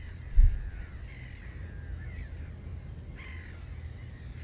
Terschelling, Hoorn (nabij het wad)